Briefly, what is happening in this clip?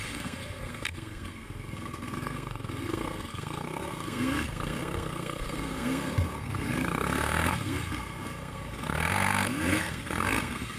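Dirt bike engine being ridden along a trail, its pitch rising and falling again and again as the throttle is worked, with clattering and a couple of sharp knocks.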